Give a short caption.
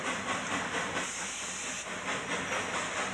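Cab noise of a K-36 narrow-gauge steam locomotive working a heavy train upgrade: a steady hiss of steam over fast, even exhaust beats.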